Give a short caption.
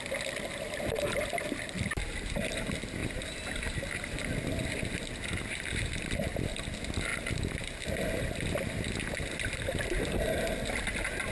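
Muffled underwater sound through a GoPro's waterproof housing: a low wash of moving water with irregular sharp clicks and knocks.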